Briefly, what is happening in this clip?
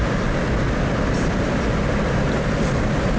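Steady engine and tyre noise inside the cab of a vehicle driving at road speed on a paved road.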